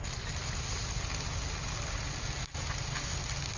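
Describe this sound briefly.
Whole chicken sizzling on a small charcoal grill, with a soft crackle from the coals.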